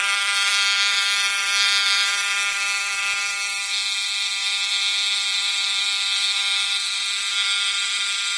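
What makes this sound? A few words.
TIG welding arc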